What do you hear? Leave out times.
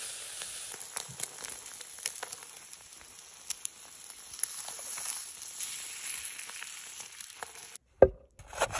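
Onions sizzling hard in a hot cast-iron skillet over charcoal, a steady loud frying hiss.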